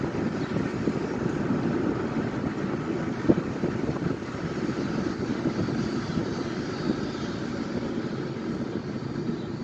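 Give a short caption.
A car driving, heard from inside the cabin.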